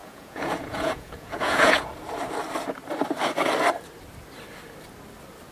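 Grit and muck being scraped out of a gap at the base of a stone wall, in about five rough scraping strokes, the loudest about halfway through.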